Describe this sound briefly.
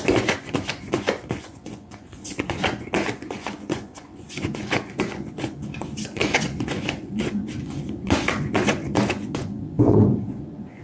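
A deck of tarot cards being shuffled by hand: irregular runs of quick papery clicks, pausing and restarting.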